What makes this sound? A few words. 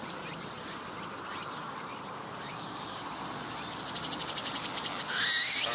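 cicada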